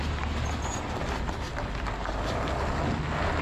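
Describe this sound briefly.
Heavy land-clearing machine's diesel engine running steadily, gradually growing a little louder.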